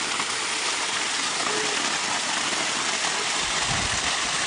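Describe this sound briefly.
Pool water feature running: a sheet of water pouring from a stone wall into the pool, making a steady splashing rush.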